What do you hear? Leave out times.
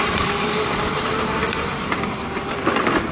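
Motor scooter's small motor running with a steady whine.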